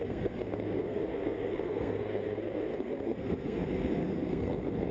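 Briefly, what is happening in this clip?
BMW K1600GT's inline six-cylinder engine running at road speed under rushing wind on the microphone, the wind noise the loudest part.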